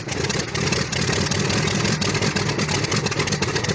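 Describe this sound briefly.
Pratt & Whitney R-2800 eighteen-cylinder radial engine of a Grumman F7F Tigercat starting up.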